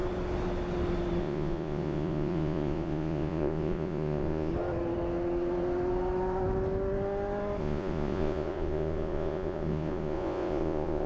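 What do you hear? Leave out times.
Kawasaki Z800's inline-four engine running at high, fairly steady revs under way. Its pitch dips briefly a few times and picks up again.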